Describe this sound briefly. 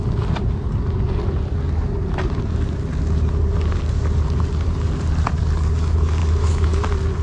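Fungineers SuperFlux hub motor of a VESC-controlled one-wheeled board whining steadily under heavy load on an uphill climb, its pitch wavering slightly. Beneath it is a low rumble, with scattered ticks of grit under the knobby tyre on the dirt track.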